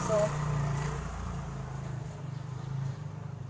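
A vehicle engine drones steadily and eases off after about three seconds.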